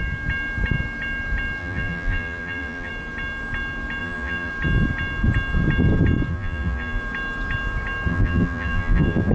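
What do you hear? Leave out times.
Railroad grade-crossing bell dinging rapidly and steadily, signalling an approaching train. Irregular low gusts of wind rumble on the microphone over it.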